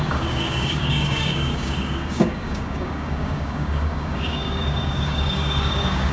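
Steady low rumble of city traffic, with thin high tones twice and a single light knock about two and a half seconds in.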